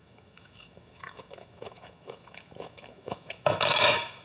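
A person chewing a bite of fried chicken with a crisp pork-rind crust: quiet, irregular crunches, then a brief louder sound near the end.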